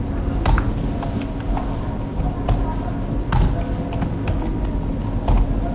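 Computer keyboard keystrokes: a few separate key taps, roughly one a second, over a faint steady hum.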